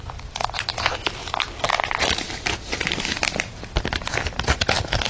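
Clear plastic bags of wax melts crinkling as they are handled, in scattered irregular crackles.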